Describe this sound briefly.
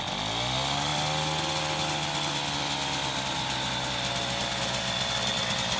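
1979 Mobylette 50V moped's two-stroke single-cylinder engine, fitted with a 70cc kit, being pedal-started from cold on its stand.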